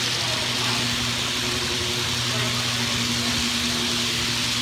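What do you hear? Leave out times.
Model freight train led by a CSX diesel locomotive rolling past on the track.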